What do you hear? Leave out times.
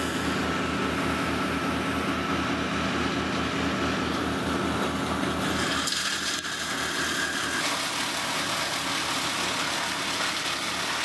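An engine running steadily at constant speed, with an even low hum and a fast regular pulse.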